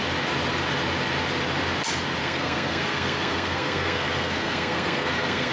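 Fuel being pumped through a nozzle into a semi truck's tank: a steady low hum with an even rushing noise, and a short click about one and a half seconds in.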